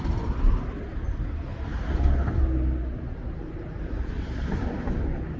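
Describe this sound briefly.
Street traffic rumbling.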